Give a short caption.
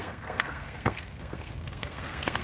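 Genjer (yellow velvetleaf) plants rustling, with irregular sharp snaps as their stalks are broken off by hand.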